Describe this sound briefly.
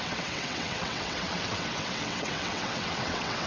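Steady rushing noise of a handheld phone being carried along a stony mountain trail, with a few faint scattered clicks.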